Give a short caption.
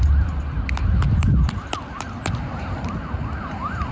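An emergency vehicle's siren going in a fast up-and-down yelp, with a scatter of sharp slaps as a roundnet ball is hit during a rally.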